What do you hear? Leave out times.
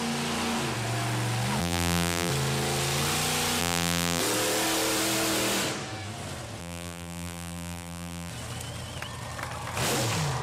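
Monster truck engine revving hard in repeated surges, the pitch climbing and falling as the throttle is opened and closed.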